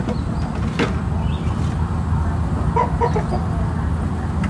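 Two sharp knocks about a second apart as bamboo eel-trap tubes are handled, then a few short pitched calls about three seconds in.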